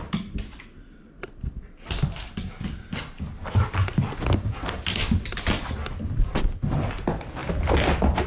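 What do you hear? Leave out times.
A Great Pyrenees mix puppy running and romping wildly indoors: a fast, irregular patter of thuds and clicks from paws hitting the floor.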